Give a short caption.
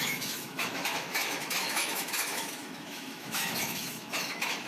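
Automatic CNC ring-making machine straightening and bending steel bar into stirrup rings, with metallic clinking and clatter as the bent rings fall onto the pile of rings.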